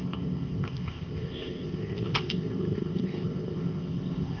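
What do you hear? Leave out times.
A motor running steadily with a low, even drone.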